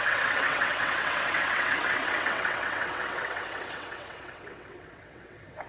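Safari 4x4's engine idling, a steady running noise that fades away after about three seconds.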